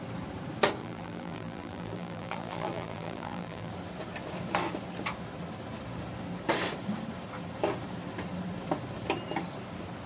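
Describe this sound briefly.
White rats rustling and scrabbling through straw and leafy greens as they feed.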